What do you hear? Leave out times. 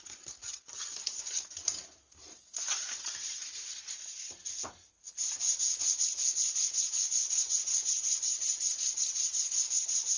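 A water sharpening stone scrubbed back and forth on 240-grit sandpaper to flatten its hollowed face and grind out deep scratches.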